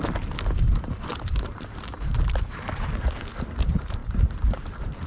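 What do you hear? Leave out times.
Hoofbeats of a ridden horse moving through dry grass, heard from the saddle as irregular low thumps and rumble.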